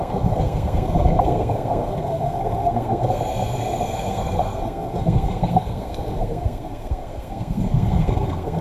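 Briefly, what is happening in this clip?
Muffled underwater noise heard through a camera's waterproof housing: a steady rushing and surging of water.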